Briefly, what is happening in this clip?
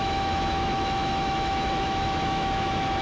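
Loud, steady aircraft engine noise heard inside the cabin: a continuous low drone with a constant high whine over it.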